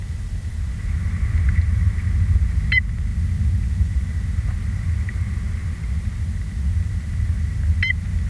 A storm designated "Freya" swept through the Midlands in 2019 battering the small pond where this frog lived on the edge of Barnards Green. Recorded with one piezo hydrophone and a MixPre 3.
West Midlands, England, United Kingdom, 7 March 2019